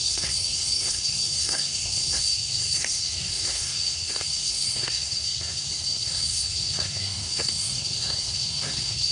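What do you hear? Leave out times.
A steady chorus of insects trilling.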